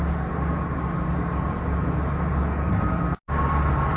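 Mathri deep-frying in hot oil in a steel kadai: a soft, steady sizzle over a louder steady low hum. The sound breaks off for an instant about three and a half seconds in.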